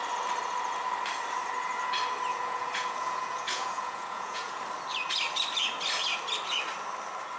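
Birds chirping in a quick burst of calls a little past halfway, over a steady high hum that fades slowly.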